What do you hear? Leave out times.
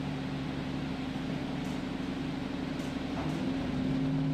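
Alexander Dennis Enviro400 double-decker bus heard from the upper deck as it drives. The engine and transmission drone steadily, and their pitch rises and falls several times as the bus speeds up, changes gear and slows.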